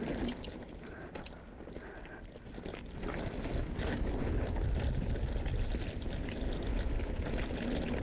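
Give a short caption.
Mountain bike riding down a dirt trail: a steady rumble of wind on the microphone and tyres running over loose dirt and stones, with frequent short knocks and rattles from the bike over bumps.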